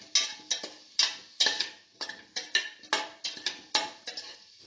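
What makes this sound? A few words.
spoon stirring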